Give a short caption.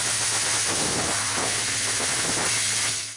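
Pressure-washer lance jet blasting grooved timber decking boards: a steady hiss of high-pressure spray stripping grime off the wood.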